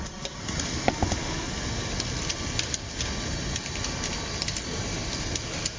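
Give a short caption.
Electric gear motors driving a homemade tracked chassis, running with a steady whirring hiss while its aluminium track links click over paving stones. The drive drops out briefly a few times.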